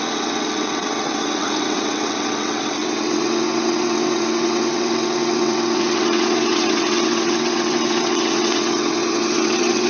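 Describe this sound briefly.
Ryobi 1600 psi electric pressure washer running, its motor and pump giving a steady hum as water sprays from the wand.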